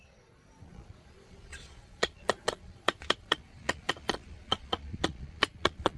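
Flat metal hand tool tapping against a cast cement baluster: a quick run of sharp taps, about four a second, starting about two seconds in.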